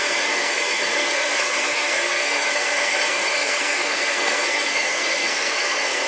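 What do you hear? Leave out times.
Steady whir of running cooling fans.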